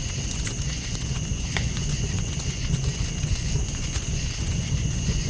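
Campfire burning: a dense low rumble with frequent sharp crackles and pops from the burning wood, over a steady high-pitched tone in the background.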